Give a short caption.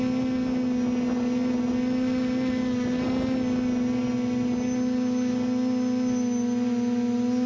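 Quadcopter's electric motors and propellers humming steadily, heard close up from the drone's own onboard camera. The hum is one steady pitch with a stack of overtones and barely changes.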